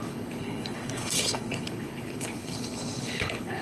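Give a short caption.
A person eating noodles: quiet chewing and slurping. There are a few sharp clicks.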